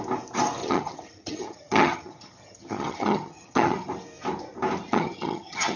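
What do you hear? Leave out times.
Spatula stirring chicken pieces through thin curry gravy in a kadai.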